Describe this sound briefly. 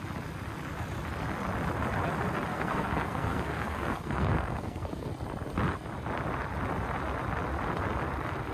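Motorcycle engine running while riding, mixed with wind buffeting the microphone.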